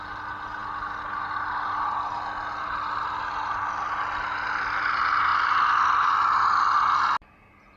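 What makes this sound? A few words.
machine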